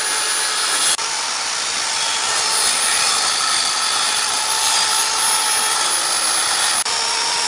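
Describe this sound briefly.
Handheld circular saw running and cutting through pallet boards: a steady high-pitched whine with the rasp of the blade in the wood. It changes abruptly a few times.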